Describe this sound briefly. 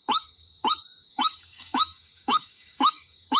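White-breasted waterhen (ruak-ruak) calling.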